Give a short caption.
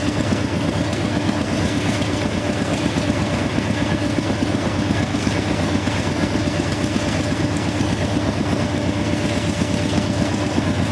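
GE AC4400CW diesel-electric locomotives, with 16-cylinder GE 7FDL diesel engines, running hard under heavy load: a loud, steady, rapid exhaust chugging from the stacks with a steady whine above it.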